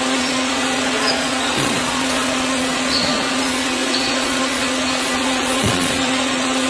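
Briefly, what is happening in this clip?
A steady machine-like drone with a constant low hum, unchanging throughout, with a few faint knocks.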